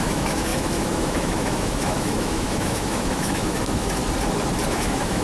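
Marker pen writing on paper: a faint, steady scratching of the tip with a few small ticks as letters are formed.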